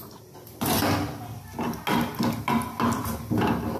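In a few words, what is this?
spoon and pan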